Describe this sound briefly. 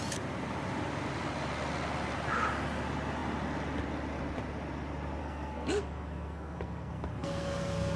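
Street-traffic rumble with a few light clicks and a brief chirp.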